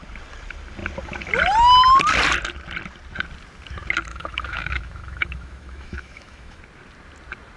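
Sea waves washing over an action camera held at the water surface. About two seconds in a voice gives a rising yell as a wave breaks over the camera in a loud splash, followed by sloshing water and scattered small splashes.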